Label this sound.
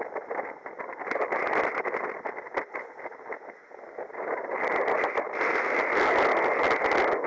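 wind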